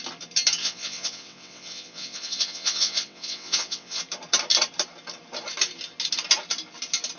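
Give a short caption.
Thin sheet-metal wiring cover of a fluorescent light fixture being pushed and worked into place against the fixture channel. It makes a long, irregular run of light scraping, clicking and rattling.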